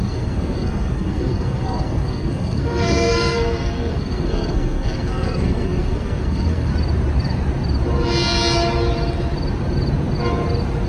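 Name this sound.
train horn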